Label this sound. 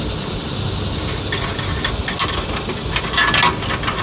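metal hardware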